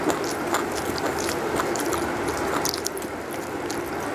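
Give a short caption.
Close-up chewing and small mouth clicks as rice and curry are eaten by hand, with fingers working the food on a steel plate, over a steady low hum.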